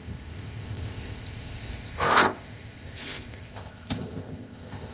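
Iron single-burner LPG stove being lit: a short burst of noise about two seconds in, then a sudden rise in noise about four seconds in as the burner catches, over a steady low rumble.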